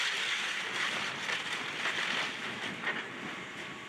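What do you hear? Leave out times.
Excavator demolition of a building.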